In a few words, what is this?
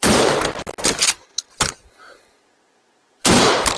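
shotgun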